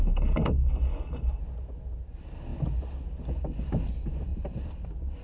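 Inside the closed cockpit of a Duo Discus glider: a sharp click less than half a second in, then a steady low rumble with small knocks and rustles.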